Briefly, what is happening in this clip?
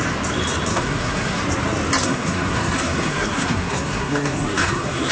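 Metal baking trays and a long iron pushing rod scraping and knocking against the floor of a brick oven as trays of puffs are slid in: several short scrapes and clanks.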